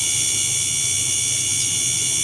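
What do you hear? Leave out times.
Ultrasonic water-tank rig with a small liquid-circulation pump running: a steady high-pitched whine of several tones over a low, even hum.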